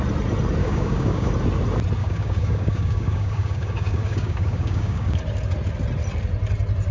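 Engine of an open side-by-side utility vehicle running steadily as it drives along a farm track, a low pulsing drone.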